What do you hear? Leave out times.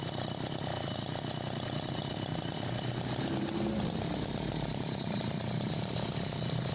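Maru SV20 brush cutter's small petrol engine running steadily at idle.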